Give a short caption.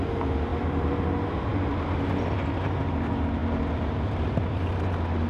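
Diesel engines of a Liebherr R950 SME crawler excavator and a Volvo articulated dump truck running steadily with a low drone.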